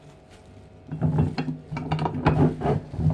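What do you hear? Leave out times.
Cast-iron tortilla press clanking as its plates and lever handle are moved and closed.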